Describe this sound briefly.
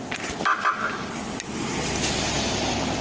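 Fire-rescue SUV driving past on a snow-covered road.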